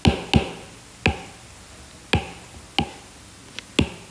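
Stylus tip tapping on a tablet's glass screen: about six sharp, irregularly spaced taps.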